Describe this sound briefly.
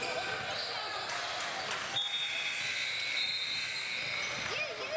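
Basketball being dribbled and bounced on a hardwood gym court, with brief high squeaks of sneakers and indistinct shouts and chatter from players and spectators, echoing in the large hall.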